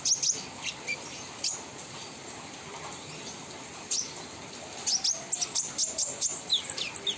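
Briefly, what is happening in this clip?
Kolibri ninja sunbird, a young male in patchy moult ('trotol'), giving its rapid 'crewet' chatter: runs of short, sharp, very high chirps, some sliding down in pitch, with brief pauses between runs.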